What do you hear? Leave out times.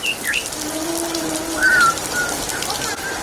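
Steady rain falling on flooded ground and puddles.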